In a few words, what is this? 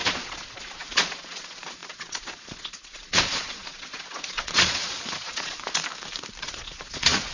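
leaves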